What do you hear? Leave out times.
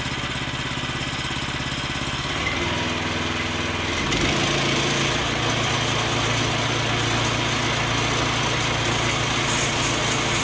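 Small gasoline engine of a Woodland Mills HM122 portable bandsaw mill running steadily after starting.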